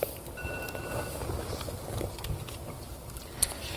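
A quiet pause in a large hall with a steady low room hum and faint rustles and soft clicks from a picture book being held up and lowered. A brief, faint, steady high tone sounds for under a second early on, and a sharper click comes near the end.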